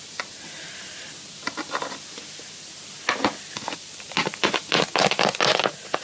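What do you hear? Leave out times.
Hands moving small plastic Littlest Pet Shop figurines.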